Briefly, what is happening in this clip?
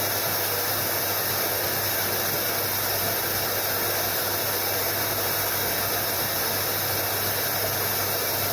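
Haier 7.5 kg front-loading washing machine running a wool cycle: a steady low hum under a constant hiss.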